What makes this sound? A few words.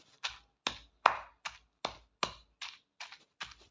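mortar and pestle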